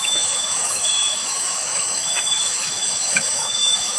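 Chorus of night insects trilling steadily at several high pitches, with a few faint clicks, the clearest about three seconds in.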